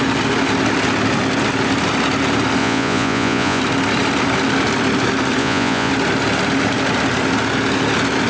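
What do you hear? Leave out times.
Tractor's diesel engine running steadily under load while it drives a front-mounted reaper cutting paddy, a loud even hum with a strong low tone.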